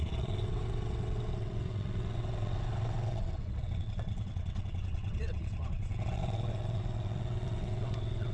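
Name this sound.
UTV engine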